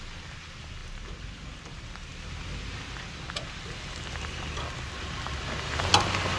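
Toyota SUV driving slowly along a muddy dirt trail toward the microphone, its low engine rumble growing louder as it comes close, with sharp clicks and crackles from the tyres on the dirt near the end.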